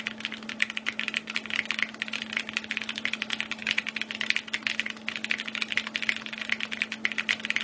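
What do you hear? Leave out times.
Fast, continuous typing on a custom mechanical keyboard: Gateron KS3 switches in a carbon fiber plate, a fully foamed case and GMK doubleshot ABS keycaps.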